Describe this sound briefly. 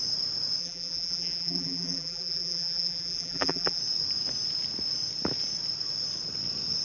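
A steady, high-pitched chorus of night insects, trilling with a fine pulse, with a few scattered faint clicks.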